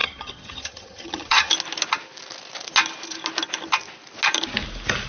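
Metal clicks and clacks from a magnetic chuck's switching mechanism worked by hand: the lever turns the cam and the magnet carriage shifts between the on and off positions, with several sharp knocks at uneven intervals. The mechanism, once seized by corrosion, now moves freely after repair.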